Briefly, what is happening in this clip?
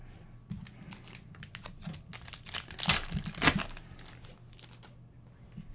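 Foil wrapper of an Upper Deck Series 1 hockey card pack being torn open, crackling and crinkling.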